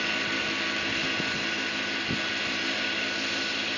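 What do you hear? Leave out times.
Kubota B3030 compact tractor's three-cylinder diesel running steadily at working speed, driving a front-mounted PTO snowblower that is throwing snow, with a steady high whine over the engine.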